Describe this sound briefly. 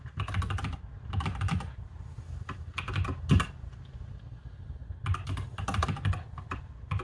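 Typing on a computer keyboard.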